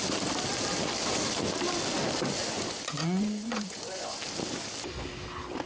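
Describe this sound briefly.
Wild boar meat sizzling on a grill.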